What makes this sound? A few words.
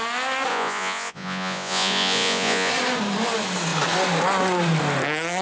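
rally car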